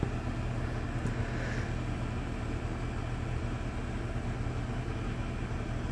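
Fire engine's diesel engine running steadily, a low even hum.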